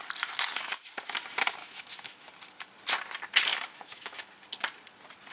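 Paper cards being handled, rustling and crinkling in irregular small crackles, with two louder crackles about three and three and a half seconds in.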